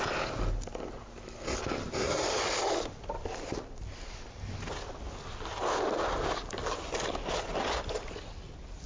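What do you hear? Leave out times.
Corrugated cardboard rustling and scraping as a cord is pulled through holes in it and the package is handled, in a few separate bursts.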